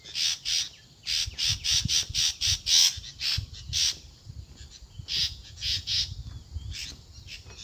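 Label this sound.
bird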